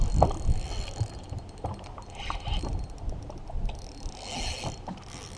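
Small waves lapping around a small boat on open water, with a low rumble and a few faint knocks and clicks.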